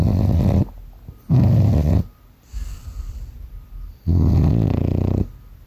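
Sleeping English bulldog snoring: three loud snores, the last the longest at about a second, with a softer breath between the second and third.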